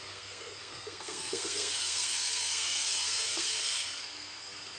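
Engine oil draining out of a BMW 323i E46's sump into a drain pan, a steady hissing splash. It grows louder about a second in and eases back about four seconds in, as the oil-filter housing cap is unscrewed and lets air in. A few faint clinks sound under it.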